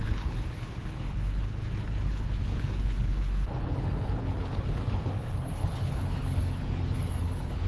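Toyota Fortuner SUV driving slowly in two-wheel drive while towing a dead van across rough ground: a steady low engine rumble mixed with tyre and ground noise. A rougher, noisier layer joins about three and a half seconds in.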